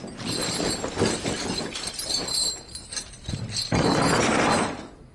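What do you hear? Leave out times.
Iron chains and shackles clanking and jangling as they are handled and set down on a dinner table among glass and crockery.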